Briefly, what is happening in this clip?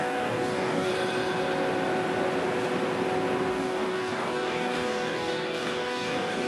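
Steady industrial machinery hum: a dense rushing noise with a few held steady tones over it.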